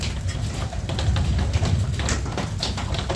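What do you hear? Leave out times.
Scattered light clicks and knocks of cucumbers being picked up and gathered by hand, over a low steady rumble.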